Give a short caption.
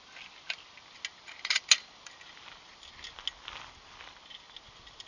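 Sven-Saw folding bow saw being unfolded and set up by hand: a series of light metal clicks and clinks from its aluminium frame and blade.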